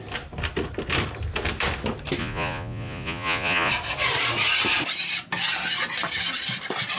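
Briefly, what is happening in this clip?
Metal putty knife drawn across the paper face of drywall in repeated scraping strokes, with a few sharp clicks, checking that the screw heads sit below the surface.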